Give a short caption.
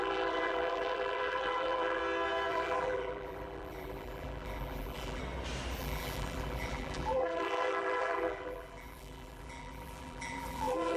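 RS3K air horn on CSX locomotive 559 sounding two long blasts, a short one and a long one, the grade-crossing signal.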